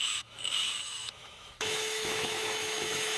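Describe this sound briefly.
Milwaukee M18 Fuel hammer drill boring a 2-inch bit down into a green ash log. Its motor whine sags in pitch as the bit bites in and loads up. It runs in several goes, stopping and spinning back up with a rising whine.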